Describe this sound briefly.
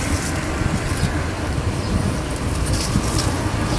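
Clear plastic grafting strip crinkling in short rustles as it is handled and wrapped around a graft, over a steady low background rumble.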